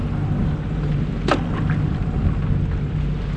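Sea-Doo Fish Pro personal watercraft engine running steadily at trolling speed, with water washing along the hull. A sharp knock or splash comes a little under one and a half seconds in, and a few more splashes and knocks come near the end.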